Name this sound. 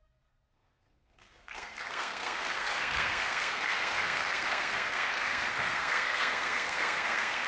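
audience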